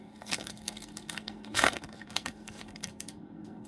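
Foil wrapper of an Upper Deck hockey card pack crinkling and tearing as it is peeled open by hand, in irregular crackles, the loudest nearly two seconds in.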